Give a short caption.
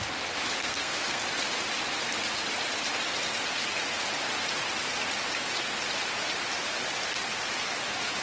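Heavy rain falling steadily in a dense, even hiss.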